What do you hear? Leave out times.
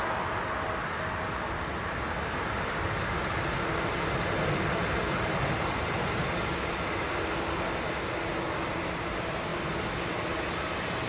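Jet airliners' engines running at taxi power: a steady rushing noise with a faint engine whine.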